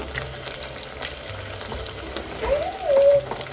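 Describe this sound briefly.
Pheni dough frying in hot oil in a kadai: a steady sizzle with small crackles while the pieces are turned with a wire skimmer.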